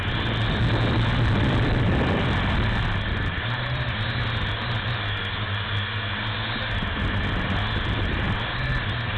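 A camera drone's electric motors and propellers running loudly and steadily, heard close up through its onboard camera. The low hum shifts slightly in pitch as the motors adjust while the drone flies low over the ground.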